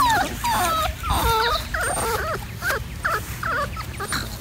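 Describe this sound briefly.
Four-week-old Labrador Retriever puppies whimpering and squeaking, many short whines from several pups overlapping one after another.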